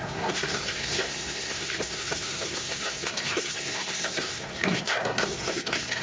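Dry bhel mixture of puffed rice and sev being tossed and stirred by hand in a stainless-steel bowl: a steady crisp rustling and scraping, with many small clicks of grains against the metal.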